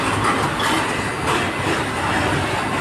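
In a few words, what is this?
hair clipper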